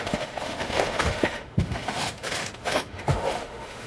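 Handling noise: an irregular run of light clicks, knocks and rustles as small jewellery items and boxes are shifted about on a table.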